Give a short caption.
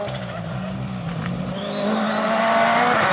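Rally car engines on a gravel stage: one car is heard approaching and revving hard.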